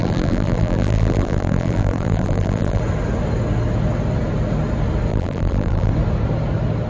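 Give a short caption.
Steady low diesel rumble of trains in the station: the N-class diesel-electric locomotive idling at the platform and a VLocity diesel railcar set moving on the next tracks.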